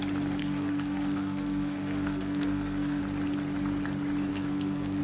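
Thick egg gravy simmering in the pan with faint, scattered small pops and bubbles, over a steady low hum.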